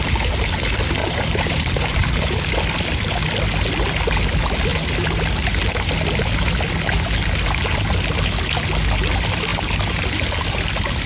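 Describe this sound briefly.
Steady rush of flowing water.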